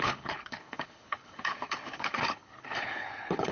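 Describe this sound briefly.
Pliers cracking and snapping the plastic housings of connector sockets off a circuit board: an irregular series of sharp cracks and clicks.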